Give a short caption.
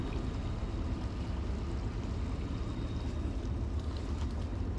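Steady rushing of creek water, with a heavy low rumble of wind on the microphone.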